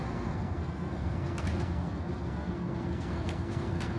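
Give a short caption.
Engine and road noise heard from inside a moving bus, a steady rumble.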